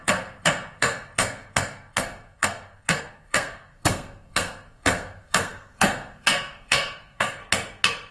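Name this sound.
mallet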